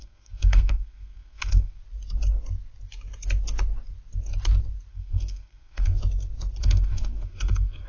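Typing on a computer keyboard: uneven runs of keystroke clicks with short pauses between them.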